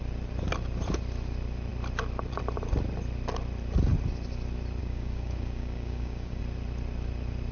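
A squirrel's claws clicking and scratching on the wooden owl nest box as it climbs in through the entrance hole, with a soft thump about four seconds in as it drops to the nest floor. A faint short bird chirp near the end, over a steady low camera hum.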